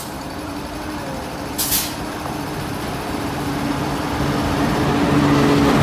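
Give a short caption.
Electric-locomotive-hauled passenger train approaching and passing along a station platform.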